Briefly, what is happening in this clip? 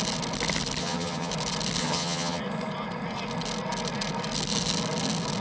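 Steady traffic noise heard from a bicycle: a motor vehicle's engine running close by, over a constant hiss of wind and wet road.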